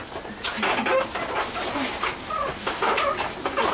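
Short, scattered bird-like animal calls and chirps, several a second, with a few clicks among them.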